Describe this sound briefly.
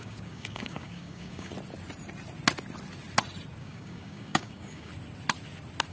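A machete chopping into the top of a husk-trimmed young coconut to open it: about six sharp, separate strikes at an uneven pace.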